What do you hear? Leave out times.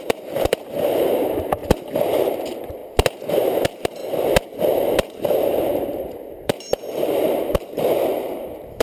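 A rapid, irregular string of pistol shots from two shooters firing side by side, many shots close together or overlapping. Under them runs a rushing noise that swells and fades.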